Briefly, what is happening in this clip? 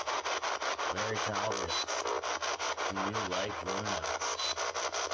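Ghost-hunting spirit box sweeping through radio stations.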